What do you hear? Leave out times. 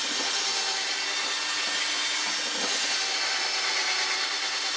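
Cordless drill running at steady speed with its bit in the pivot bore of an outboard's tiller bracket, clearing out salt buildup.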